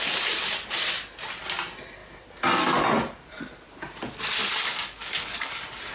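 Aluminium foil crinkling and rustling in several short bursts as it is handled and folded over a tray.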